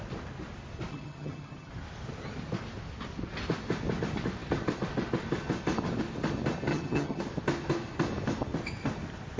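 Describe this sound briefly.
Freight train of covered steel coil cars rolling past, wheels rumbling and clacking over rail joints.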